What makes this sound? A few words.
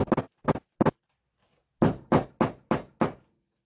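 knocking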